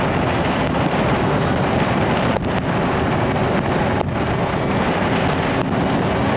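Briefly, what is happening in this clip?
Motorcycle riding at a steady speed, with heavy wind rushing over the microphone nearly drowning the engine's steady note.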